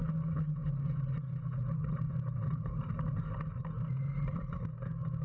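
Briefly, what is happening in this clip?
Onboard sound of a Power Racing Series car, a modified ride-on toy car with an electric drive motor, running at speed: a steady low hum whose pitch wavers slightly, under constant rattling.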